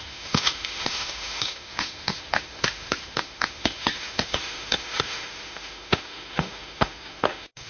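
Small metal hand trowel chopping and stabbing into hard, dry soil: a quick series of sharp strikes, about three a second, thinning to a few slower strikes near the end before breaking off abruptly.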